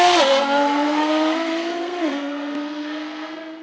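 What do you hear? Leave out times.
Car engine revving hard as it accelerates through the gears.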